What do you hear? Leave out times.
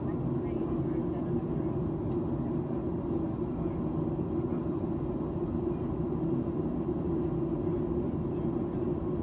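Steady in-cabin noise of a Boeing 737-800 in descent: the hum of its CFM56-7B turbofan engines and the rush of air past the fuselage, heard from a window seat by the wing. A faint steady higher hum sits over it.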